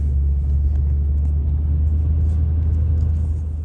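Steady low rumble of road and engine noise inside a moving car's cabin while driving along a highway.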